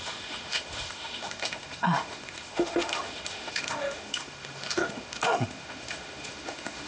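Close-miked eating sounds of people biting and chewing crispy deep-fried pork knuckle (crispy pata), in short separate bursts a second or so apart.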